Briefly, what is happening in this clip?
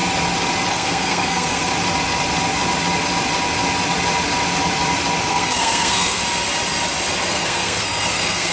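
Band sawmill cutting through a teak log.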